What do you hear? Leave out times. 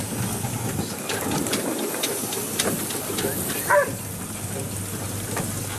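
Steam traction engines running as they move slowly past, a steady low rumble and hum with scattered clicks, and voices in the background.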